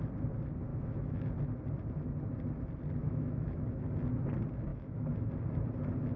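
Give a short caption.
Car driving, heard from inside the cabin.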